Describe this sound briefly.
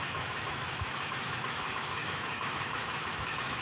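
Sectional warping machine running steadily, its drum unwinding nylon warp yarn onto a weaver's beam.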